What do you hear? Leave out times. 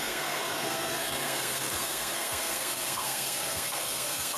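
Proscenic P10 Pro cordless stick vacuum running steadily at full suction: an even rush of motor and airflow noise.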